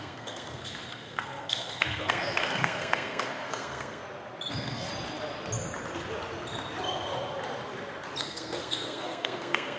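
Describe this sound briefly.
Table tennis balls clicking off bats and tables, many rallies overlapping at once, over a murmur of voices in a large echoing sports hall.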